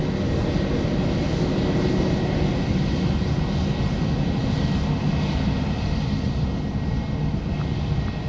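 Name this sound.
jet airliner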